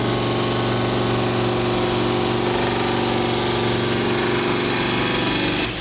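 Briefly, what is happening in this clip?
Homemade drum sander running steadily while a glued wooden jigsaw-puzzle panel is fed through it and sanded down to an even thickness.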